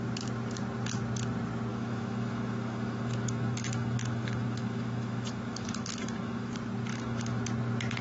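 3D-printed cable-driven robot wrist turned by hand, giving scattered small clicks and crunchy ticks, with a few sharper ones near the end. The maker puts the crunchiness down to slightly misaligned pulleys that make the stainless steel cable run on the side of the pulley. A steady low hum runs underneath.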